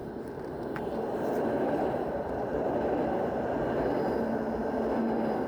Soundscapes > Urban
voice 18-11-2025 20-1 tram
Rattikka, Tram, TramInTampere